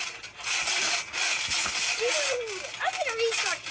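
A trampoline being bounced on, with a rasping rub roughly once a second as the mat flexes under the jumper. Faint voices in the second half.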